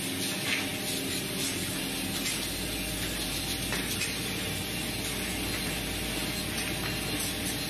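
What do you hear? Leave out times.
Plywood veneer paving line running: a steady mechanical rumble and rattle, with a few light knocks as wooden veneer strips are handled.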